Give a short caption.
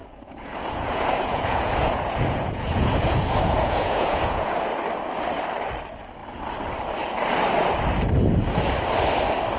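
Skis scraping and carving over granular snow through a run of turns.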